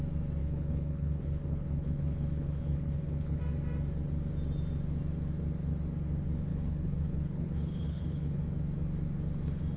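Steady low mechanical hum made up of several fixed low tones, unchanging throughout.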